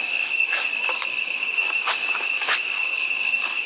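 Steady high-pitched insect chorus, a continuous drone held at two pitches. A couple of faint sharp taps break through it, the louder one about two-thirds of the way in.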